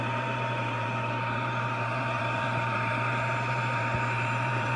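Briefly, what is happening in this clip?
Hot air rework station blowing steadily, a constant whine in its airflow over a low hum, as it reflows the solder under a replacement inductor on a laptop logic board.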